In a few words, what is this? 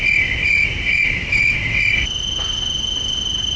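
cricket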